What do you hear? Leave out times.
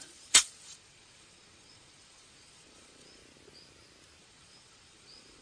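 Close handling noise.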